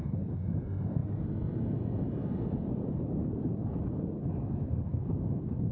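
Steady low wind rumble buffeting the microphone of a helmet-mounted action camera on a motorcycle riding at highway speed, with engine and tyre noise mixed in.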